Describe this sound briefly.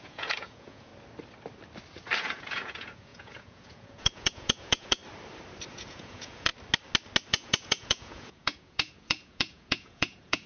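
A blade chopping and trimming wooden poles.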